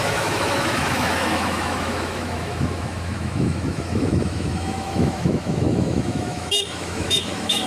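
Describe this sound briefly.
Diesel tractor engines running as a line of tractors drives up the road toward and past the listener.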